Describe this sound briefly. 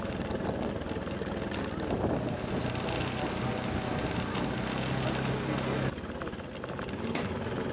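Off-road vehicle engine running steadily while driving, over a dense rumble of trail and wind noise.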